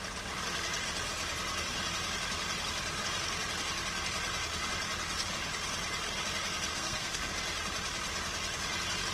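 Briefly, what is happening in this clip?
Mercury 25 hp outboard engine idling steadily, its lower unit running in a drum of water that froths around the leg.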